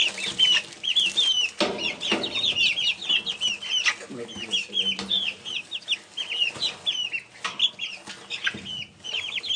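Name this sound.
chicks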